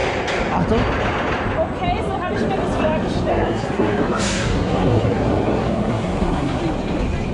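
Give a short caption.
Mammut wooden roller coaster train climbing its lift hill: a steady rattling and clanking from the lift.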